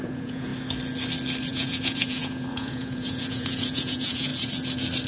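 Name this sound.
scrubbing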